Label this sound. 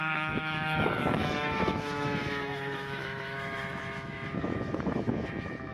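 model airplane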